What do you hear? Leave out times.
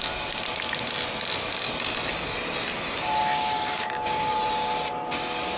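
Aerosol spray can of UV-protective clear glaze spraying in long hissing passes, with several short breaks between them.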